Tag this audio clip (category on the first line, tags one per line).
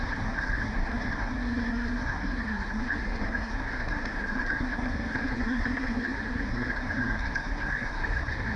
Soundscapes > Nature
sound-installation
soundscape
field-recording